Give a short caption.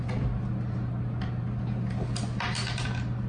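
A few light clicks and taps of wooden roller-coaster parts being handled and adjusted.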